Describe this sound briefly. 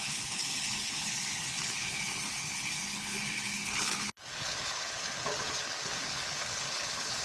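Tomato pieces tipped into hot oil in a steel kadai, sizzling loudly, with a metal spatula stirring and scraping the pan.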